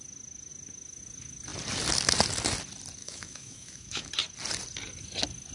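Dry leaf litter rustling and crackling: a louder burst of rustle about one and a half seconds in, then scattered sharp crackles near the end.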